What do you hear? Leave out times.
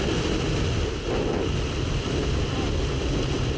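Motorcycle being ridden along a road: steady wind rush on the microphone over a low engine drone.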